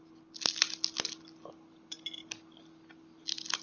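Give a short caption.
Close-up eating of crispy fried snacks (gorengan).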